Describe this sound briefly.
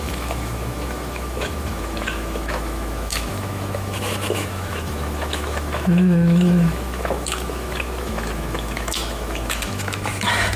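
Close-miked eating sounds: crisp bites and chewing of a fried samosa, with many small crunchy clicks. A short hum.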